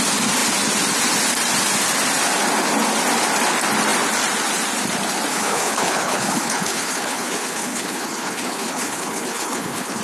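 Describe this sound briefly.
Light rain falling on a street.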